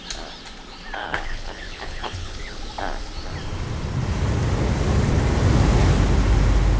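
Forest ambience with a few short chirping calls and light clicks and rustles, then a steady rushing of surf that swells in from about halfway.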